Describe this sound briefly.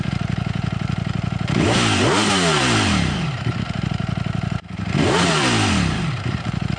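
Motorcycle engine running under way, revving up in repeated swells that each fall away in pitch. A steady engine drone and rushing noise sit underneath.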